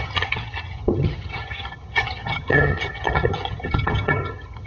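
Steel shaft being worked out of a gear in a Muncie four-speed transmission's aluminium case, with loose needle roller bearings spilling out and clinking. An irregular run of sharp metallic clicks and taps, some ringing briefly, busiest in the middle.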